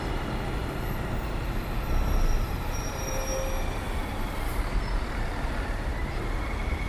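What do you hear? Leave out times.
Wind rushing over a helmet-mounted microphone on a moving Honda CG 160 Fan motorcycle, its single-cylinder engine running at a steady cruise under the road and wind noise.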